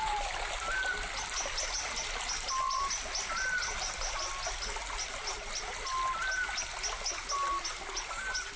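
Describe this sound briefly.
Steady rush of running water.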